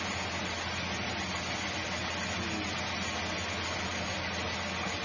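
Iseki coin-operated rice milling machine running: a steady, even motor hum with a constant rushing noise as the last rice in the intake hopper is drawn into the mill.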